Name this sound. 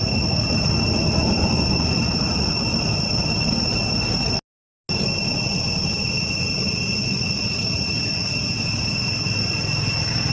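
insects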